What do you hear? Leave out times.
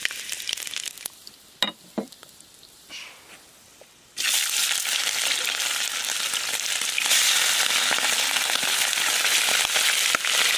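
Food sizzling as it fries in hot oil in a pan, with scattered light clicks and scrapes.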